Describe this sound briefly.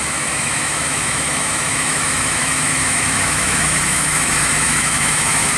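Loaded Hino bulk cement tanker truck's diesel engine labouring up a hill grade.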